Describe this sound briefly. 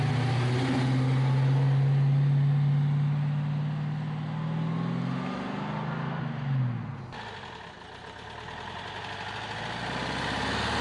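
Classic cars passing one after another. First a Chevrolet Camaro SS's V8 gives a deep, strong rumble that rises in pitch as it pulls away.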